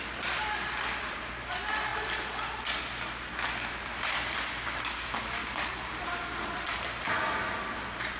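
Ice hockey play: a run of sharp stick-and-puck clacks, with short shouts from the players, and one loud knock about seven seconds in.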